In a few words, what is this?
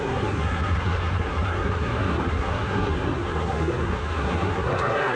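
jet ski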